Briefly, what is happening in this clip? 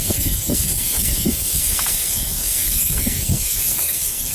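Airless paint spray gun hissing steadily as it sprays undercoat steel primer.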